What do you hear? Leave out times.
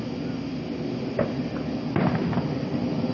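Aerial firework shells bursting overhead: three sharp bangs.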